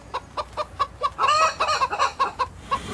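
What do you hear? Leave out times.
A run of different animal sounds.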